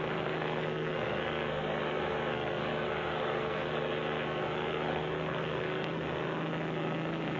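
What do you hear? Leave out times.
Loaded Peterbilt logging truck's diesel engine running through loud exhaust pipes as it comes down a steep mountain grade.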